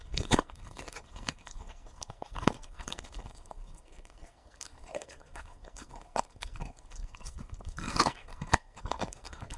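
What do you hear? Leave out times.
Corgi chewing and crunching food, with irregular crisp crunches and bites.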